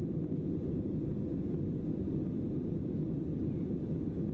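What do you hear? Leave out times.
Steady, low cabin noise of a jet airliner climbing after take-off: engine and airflow noise heard from inside the passenger cabin, unbroken and dull.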